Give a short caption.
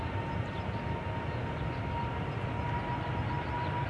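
Boeing 777-200's twin turbofan engines spooling up for takeoff.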